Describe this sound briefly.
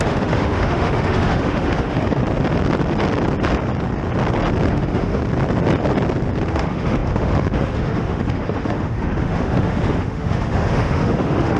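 Loud wind rush buffeting a helmet microphone in flight, over the steady drone of a flexwing microlight trike's Suzuki G13BB 1.3-litre engine.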